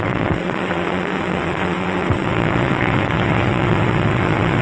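Steady hum and hiss of an early sound film's soundtrack, with a few sharp clicks.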